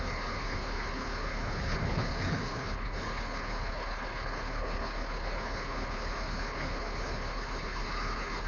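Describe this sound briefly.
Scania P230 truck's diesel engine running steadily to power the skip-loader's hydraulic arms as they lift a skip container onto the truck.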